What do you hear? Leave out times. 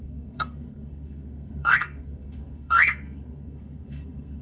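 Cockatiel giving a series of short chirping calls, about eight in all, each a quick up-and-down sweep.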